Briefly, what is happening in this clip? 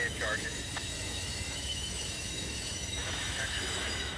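Freight hopper car wheels squealing against the rails as the cars roll slowly past.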